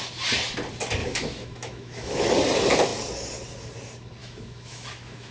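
A sliding door pulled shut along its track, a loud sliding sweep that fades out, after a few short knocks of handling. A sharp click near the end.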